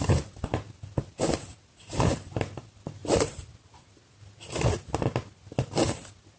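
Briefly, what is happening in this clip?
A cross-stitch needle punching through the fabric, with embroidery floss drawn through after it.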